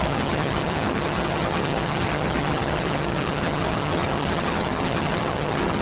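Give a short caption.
Mountain stream flowing steadily over rocks and pebbles into a shallow pool, an even rush of water from the riffle between the boulders.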